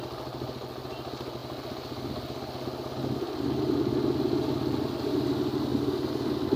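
Motorcycle engine running steadily while riding, with road and wind noise growing louder about halfway through.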